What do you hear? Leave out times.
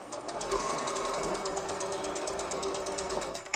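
Singer Patchwork 7285Q sewing machine sewing a straight stitch.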